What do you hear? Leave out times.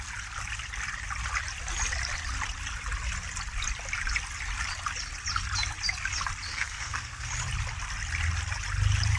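Small woodland stream trickling and splashing over a low cascade: a steady babble of running water with a low rumble beneath.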